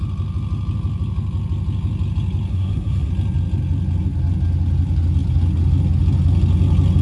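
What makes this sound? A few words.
truck engine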